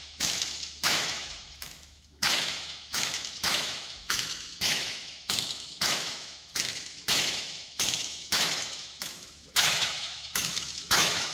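Whip cracked over and over from horseback, a sharp crack about every half second, each one echoing briefly in a metal-walled arena.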